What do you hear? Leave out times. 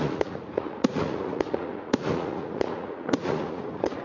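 Evolution Fireworks Avatar 72-shot compound barrage cake firing.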